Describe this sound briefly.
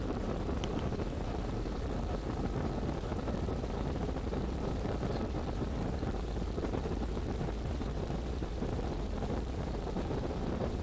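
Jet airliner's turbofan engines at takeoff power, heard from inside the cabin over the wing.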